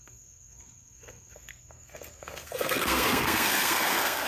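A person's body dropping from a wheelchair into a swimming pool: a heavy splash about three seconds in, then water sloshing as it settles. A few faint clicks come before the splash.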